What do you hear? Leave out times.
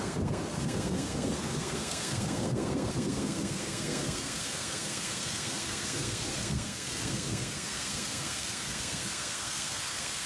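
Steady hiss of heavy rain falling.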